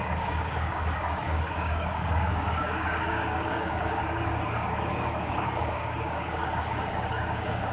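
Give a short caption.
Diesel engines of a BEML hydraulic excavator and a rear dump truck running steadily while the excavator loads coal into the truck.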